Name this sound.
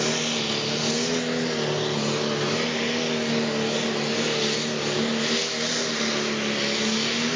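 tractor engine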